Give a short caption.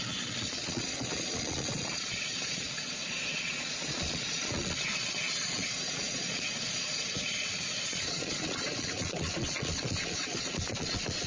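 Tap water running steadily into a stainless steel sink over the drain.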